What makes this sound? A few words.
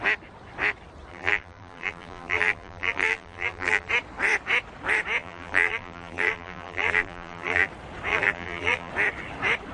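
duck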